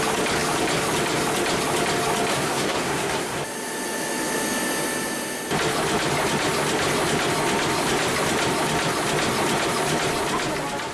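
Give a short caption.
A wine capsule machine running at its glue metering unit and band feed: a steady mechanical hiss with a few held tones.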